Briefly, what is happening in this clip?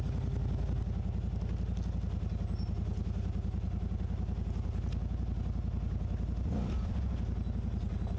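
CFMOTO ZFORCE 950 HO side-by-side's V-twin engine running steadily at low speed.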